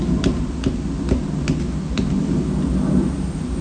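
White pen tip tapping dots of snow onto watercolor paper: a series of light ticks, about five in the first couple of seconds, then fainter.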